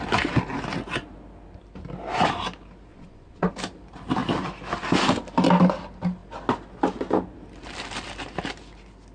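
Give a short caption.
Cardboard box and paper inserts being handled as items are pulled out during unboxing: irregular rustling, scraping and crinkling, with a few short pauses.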